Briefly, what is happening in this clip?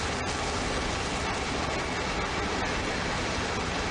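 TIG (tungsten inert gas) welding arc running steadily, a continuous loud hiss with a low hum, as the arc melts two plate edges together without filler.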